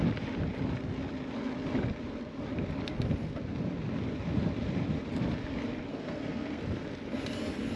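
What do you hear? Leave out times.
Mountain bike rolling over a rough dirt trail, with a steady rush of wind noise on the microphone and frequent short knocks and rattles from the tyres and bike.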